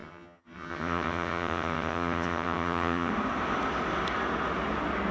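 Sound cuts out briefly about half a second in, then a GWR Class 43 HST power car's diesel engine runs with a steady drone as the train moves slowly past.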